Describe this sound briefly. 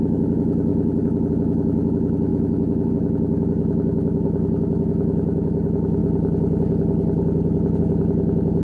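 2014 Ford Mustang with a Borla aftermarket exhaust idling steadily, heard from behind the car at the exhaust.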